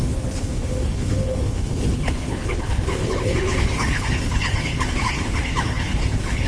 Beveren, Belgium - Doel church
The solo bell of Doel church, ringing nine on the morning.